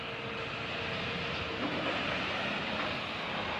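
Diesel engine of a Tata Signa multi-axle tipper truck running as the truck moves slowly over dirt ground, a loud, steady engine noise.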